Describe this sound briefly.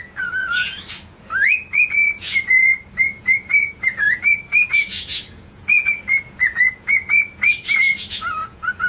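Cockatiel singing: a long run of short whistled notes, many rising in pitch, with a few harsher raspy bursts mixed in.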